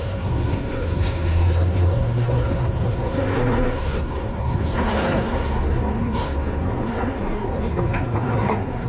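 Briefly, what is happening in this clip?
Handheld shower running onto a tiled floor and a small dog's paws as they are rinsed: a steady hiss of spraying water.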